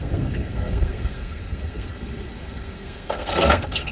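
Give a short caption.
Tow vehicle's engine running steadily at low speed while it takes up tension on the tow bar, with a few sharp knocks and brief faint voices.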